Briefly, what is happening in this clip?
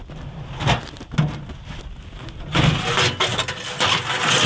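Sheet-metal wood stove and stovepipe sections being handled and fitted together.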